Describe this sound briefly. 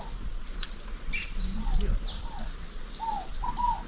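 Birds calling in the open.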